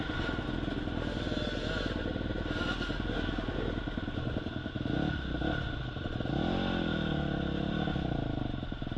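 Several off-road dirt bike engines running at low revs close by. About two-thirds of the way through, one engine revs up, holds for about a second and drops back.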